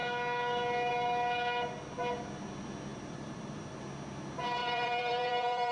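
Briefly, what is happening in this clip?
Indian Railways locomotive horn sounding a series of blasts.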